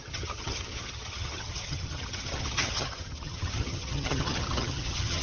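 Wind rumbling on the microphone of a mountain bike descending a leaf-covered dirt trail, with the tyres rolling over leaves and dirt and scattered short knocks and rattles from the bike.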